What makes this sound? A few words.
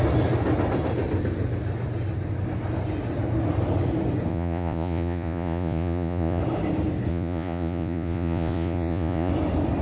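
freight train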